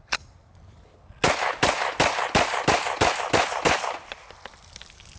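Two sharp clicks, then a Glock 17 9mm pistol fired rapidly, about ten shots at roughly four a second, into pond water. The pistol is wet and muddy from the pond, and it keeps firing as a test of its reliability.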